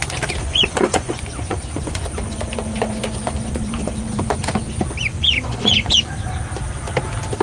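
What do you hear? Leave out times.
Ducklings peeping in short, high, scattered chirps while they feed, with occasional sharp clicks of bills pecking at grain in a bowl.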